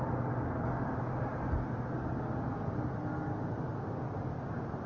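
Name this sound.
engine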